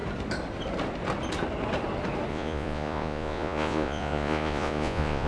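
Wind buffeting the microphone, a steady rumbling rush, with faint voices in the distance.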